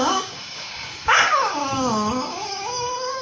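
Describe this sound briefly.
Dog complaining in a string of long, whining, howl-like calls that mostly slide down in pitch, about half a dozen in a row.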